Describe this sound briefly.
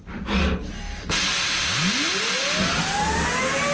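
Biemmepi QUBE Frames 5-axis CNC milling machine cutting acetate eyewear frames, a steady hiss of the cutter.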